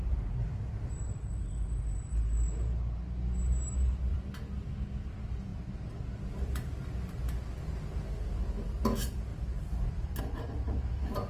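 Light clicks and taps of multimeter test probes being handled and touched to a microwave magnetron's metal terminals, a few scattered and a small cluster near the end, over a steady low rumble.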